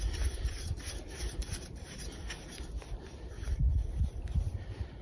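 Threaded pump cap being screwed onto a metal stove fuel bottle by hand: a faint, quickly repeated rubbing and scraping of the threads, with a few low thumps about four seconds in.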